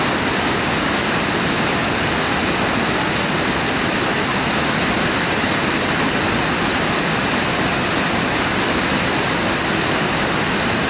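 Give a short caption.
Steady rush of Brooks Falls, river water pouring over the falls.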